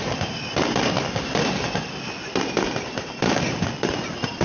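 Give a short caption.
Fireworks display.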